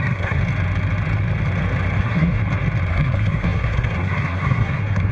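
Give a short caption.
Racing ride-on lawn mower engine running hard and steady, heard close up from a camera mounted on the mower.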